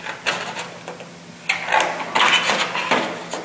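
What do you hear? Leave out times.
Scissors cutting a thin metal shim sheet.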